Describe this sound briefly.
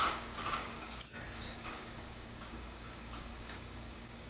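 Rosy-faced lovebird giving two loud, shrill calls.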